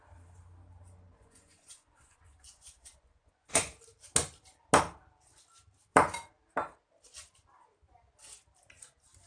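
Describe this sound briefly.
Cleaver chopping raw chicken on a wooden chopping block: sharp, irregular chops in quick runs.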